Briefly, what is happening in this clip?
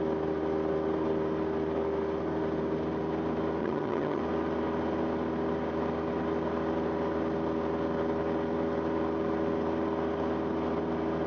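Single-engine piston propeller plane's engine and propeller droning steadily in cruise, heard from inside the cockpit.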